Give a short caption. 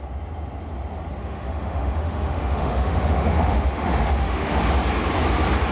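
Hanshin Railway electric train running past on the tracks, its wheels and motors rumbling.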